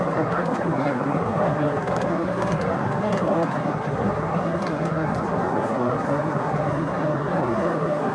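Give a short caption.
Cabin noise of a Walt Disney World monorail train running at speed.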